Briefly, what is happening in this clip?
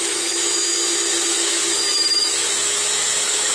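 9x20 benchtop CNC lathe running, its boring tool cutting inside the bore of a metal bearing adapter: a steady machine hum under a constant hiss.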